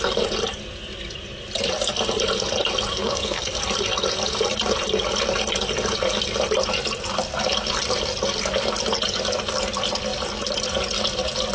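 Water from the fill valve rushing steadily into a 3.5-gallon toilet tank as it refills after a flush, not yet full. The sound dips briefly about half a second in.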